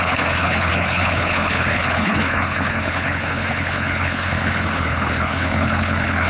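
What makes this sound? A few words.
tractor engine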